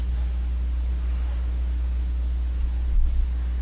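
A few faint computer mouse clicks and keystrokes, heard as thin clicks, over a steady low electrical hum on the microphone. There are a couple of soft low bumps about three seconds in.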